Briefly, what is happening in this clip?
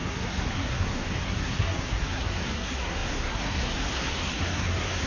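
Steady rushing and splashing of water from an artificial water feature in a rock grotto, with a low rumble underneath.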